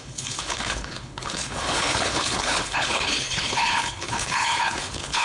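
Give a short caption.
Paper wrapping of a takeaway fish-and-chips parcel crinkling and rustling as it is pulled open.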